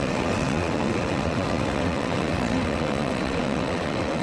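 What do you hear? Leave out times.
Passenger train running on the rails as it pulls in to its terminus, heard from aboard.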